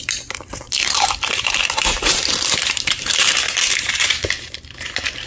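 Paper wrapper of an LOL Surprise ball crinkling and tearing as it is pulled open. There are scattered crinkles, then a dense run of crackling from about half a second in to past the middle, then a few more crinkles.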